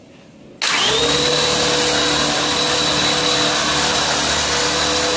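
Small electric motor of a rebuilt toy helicopter switching on about half a second in, spinning up quickly and then running steadily with a high whine as the rotor turns.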